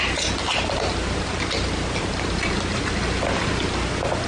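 Scattered light clicks and taps of plastic as hands turn a plastic-fork paddle to wind the rubber band of a plastic-bottle paddle boat; the clicks come several together in the first second, then only a few now and then.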